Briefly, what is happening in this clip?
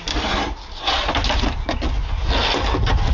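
Wooden board being handled on a table: a run of knocks, clatters and scrapes of wood against wood.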